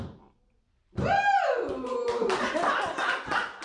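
A short final sung note, a pause, then a loud whoop just over a second in, rising and falling in pitch, followed by a small audience clapping, laughing and talking.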